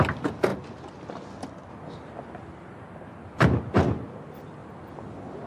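Car door clunks: a few light clicks near the start, then two heavy thuds close together about three and a half seconds in as the SUV's door is opened and shut.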